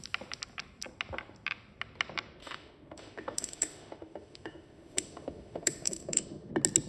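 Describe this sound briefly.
Glow-in-the-dark marbles rolling down a marble run, knocking together in irregular sharp clicks.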